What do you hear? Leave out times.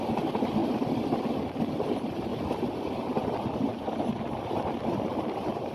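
A moving train heard from on board: the steady rumble of wheels running on the rails.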